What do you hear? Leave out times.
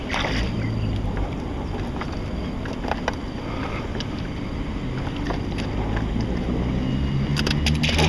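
Fishing rod and reel worked against a hooked giant snakehead.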